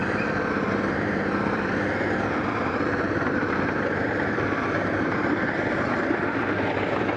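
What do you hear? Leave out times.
Diesel engine of a crawler track loader running steadily as it works.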